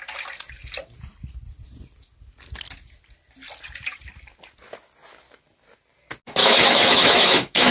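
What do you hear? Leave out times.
A small metal scraper rasping against the crust of freshly baked tandoor naan in rapid strokes.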